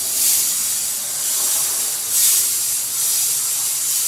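Iwata Eclipse airbrush hissing as compressed air at about 80 PSI sprays opaque white paint, mostly air with a little paint. The hiss swells twice, about half a second in and, louder, about two and a half seconds in.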